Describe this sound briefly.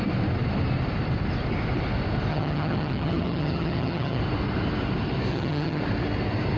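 Steady city traffic noise: a continuous low rumble and hiss of vehicles.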